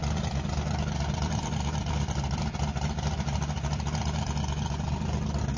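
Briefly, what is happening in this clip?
A small-tire drag car's engine idling steadily.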